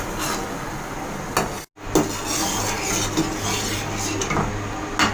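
Sugar syrup bubbling at the boil in a metal wok, stirred with a steel ladle that scrapes and clinks against the pan, with a couple of sharp clinks near the end. The syrup is not yet thick enough and is still being boiled down.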